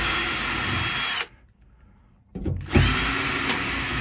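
Power drill spinning out screws in two runs. Its whine climbs to speed, holds steady for about a second and a half and winds down. It starts again a second later.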